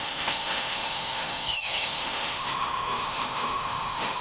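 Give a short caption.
Dental surgical suction hissing steadily at the patient's mouth, with a few short louder sounds over it.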